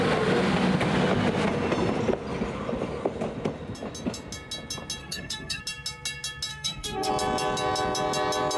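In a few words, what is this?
locomotive horn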